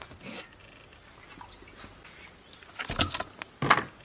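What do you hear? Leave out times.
Pieces of raw fish being rubbed with salt and washed by hand in water in a stainless steel bowl.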